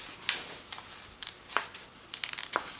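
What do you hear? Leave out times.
Release paper being peeled off the tacky glue of a diamond painting canvas: a crackling, ripping-like sound in short irregular bursts. It is the paper pulling free of the adhesive, not tearing.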